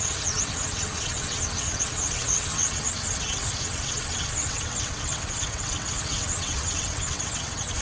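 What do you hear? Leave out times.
Hot air rework station blowing at full airflow and 480 degrees over an IC's pins: a steady hiss with a high wavering whistle, over a low hum.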